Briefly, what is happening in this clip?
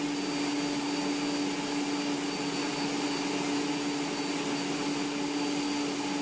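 Electric stand mixer running steadily at one speed while mixing biscuit dough in a stainless steel bowl: an even motor hum with a thin high whine.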